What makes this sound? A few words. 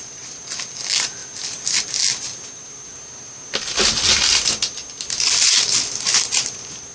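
dried seaweed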